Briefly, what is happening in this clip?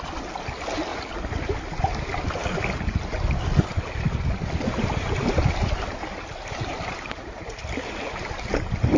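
Lake water lapping and gurgling against a rocky shore, a steady babble.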